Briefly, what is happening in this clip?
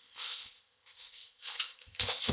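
A dog scampering on a wooden floor, its claws clicking and scrabbling in several short bursts.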